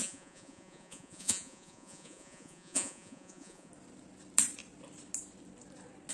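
Close-miked eating sounds of prawn curry with rice: a string of about six sharp, crisp clicks a second or so apart, over a steady low hum.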